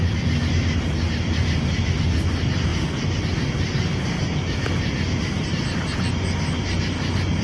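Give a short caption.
Summer night ambience: crickets chirping steadily, over a faint low hum.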